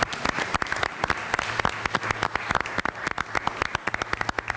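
Applause from a small group of people, many hands clapping steadily.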